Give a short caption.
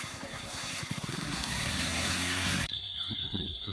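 Motorcycle engine revving up and down over a rushing wash of floodwater.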